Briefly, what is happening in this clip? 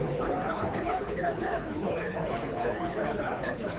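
Chatter of a small crowd of football spectators: many voices talking over one another at a steady level, with no one voice standing out.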